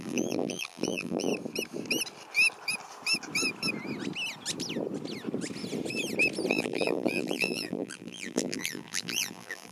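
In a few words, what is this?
squeaky toy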